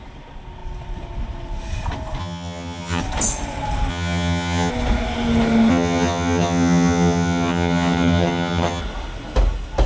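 Echizen Railway 7000-series electric train running past close by and slowing: a motor whine that slides down in pitch, with a hum under it and a string of sharp wheel knocks over rail joints as the cars go by.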